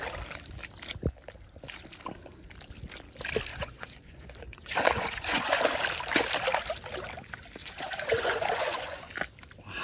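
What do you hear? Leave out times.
Water splashing and sloshing in irregular bursts as someone wades and works with their hands in a stream.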